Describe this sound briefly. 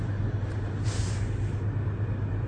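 Steady low hum of room background noise.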